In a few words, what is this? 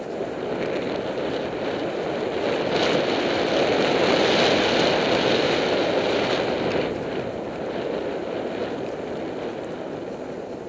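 snow sliding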